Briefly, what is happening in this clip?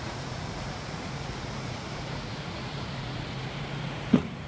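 Steady rush of a mountain stream.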